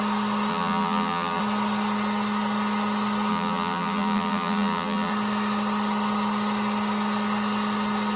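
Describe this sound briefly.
Harbor Freight 1500-watt heat gun running steadily, loud: fan motor hum over rushing hot air, used to heat a powder-painted jig head.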